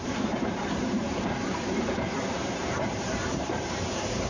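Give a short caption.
A steam-hauled train in motion, its wheels knocking over the rail joints.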